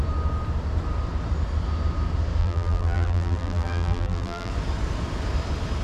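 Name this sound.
rumble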